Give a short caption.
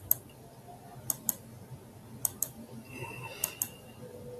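Computer mouse clicking.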